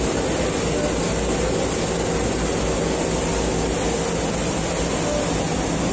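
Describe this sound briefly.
Steady whirring hiss of machinery running, unchanging throughout with no knocks or pauses.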